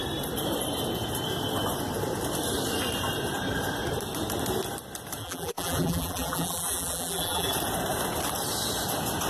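Domestic pigeons' wings flapping and fluttering as the flock circles close overhead, with a steady rushing outdoor noise and scattered clicks throughout. The sound drops out for an instant about five seconds in.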